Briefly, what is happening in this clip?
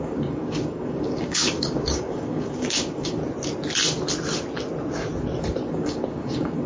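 A person eating soft khichuri (rice and lentils) by hand: wet chewing and mouth smacks, with sharp smacking clicks now and then.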